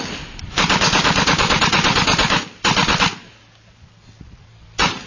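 A mounted machine gun firing on full automatic: a long burst of about two seconds of rapid, evenly spaced shots, then a short burst, then one single shot near the end.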